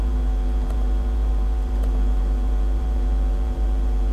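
Steady electrical mains hum in the recording, with two faint mouse clicks about a second and two seconds in as menus are opened.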